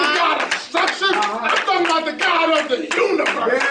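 A preacher's loud, impassioned voice in quick bursts, words not clear, with hands clapping sharply throughout.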